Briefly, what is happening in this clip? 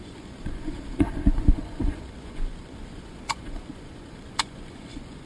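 Footsteps and gear knocking of a player moving through grass and brush, muffled by a sealed waterproof camera housing.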